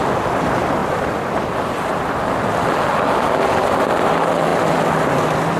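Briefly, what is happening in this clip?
Steady wash of city road traffic noise from passing cars.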